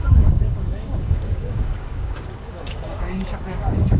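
Wind rumbling on the microphone over water sounds around a six-seat outrigger canoe under paddle, with a few short splashes and indistinct voices of the crew.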